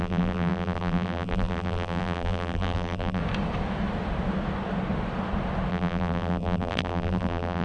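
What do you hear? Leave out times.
Steady wind rush on the microphone from the airflow of a paraglider in flight, low and even with no let-up.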